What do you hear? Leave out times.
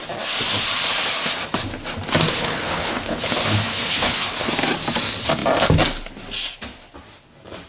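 Cardboard box and white foam packing blocks being handled: rustling and knocking.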